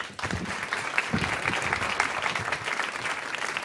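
Audience applauding, starting a fraction of a second in and keeping up steadily.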